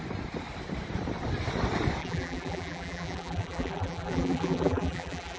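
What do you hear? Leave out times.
Ocean surf breaking and washing against a concrete breakwater wall, the hiss of the white water swelling and easing in surges.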